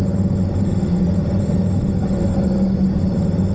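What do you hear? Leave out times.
Indian Scout motorcycle's V-twin engine running at a steady cruising speed, a constant drone that holds its pitch.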